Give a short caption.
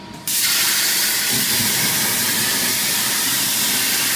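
CNC plasma cutting torch cutting diamond-tread plate.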